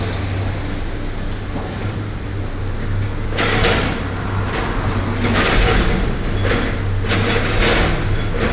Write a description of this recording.
Dismantle the building, traffic sound, Binaural recordings, Sony PCM D100+ Soundman OKM II